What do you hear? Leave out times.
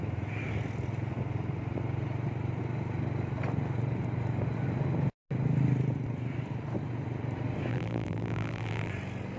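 Small motorcycle engine running steadily while riding along a road, with wind and road noise.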